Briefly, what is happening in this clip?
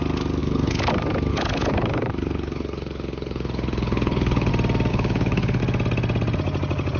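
Kubota ZT155 single-cylinder diesel engine running.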